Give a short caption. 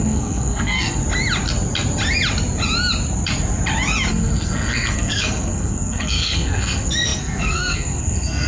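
Wild birds calling.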